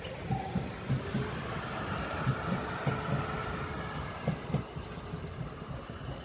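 Siemens Desiro electric multiple unit running slowly past, with a faint motor whine and irregular low thuds from the wheels going over rail joints and pointwork.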